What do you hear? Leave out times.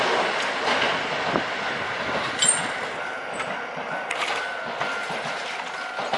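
Hankyu 5100-series electric train running away over the rails, its wheels clicking over the rail joints as the sound fades.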